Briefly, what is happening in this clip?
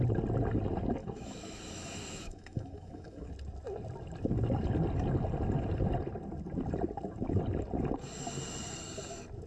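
Scuba diver breathing through a regulator underwater.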